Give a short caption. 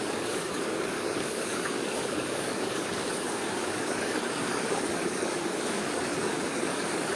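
Shallow, fast river rushing over rocks in small rapids: a loud, steady rushing of water.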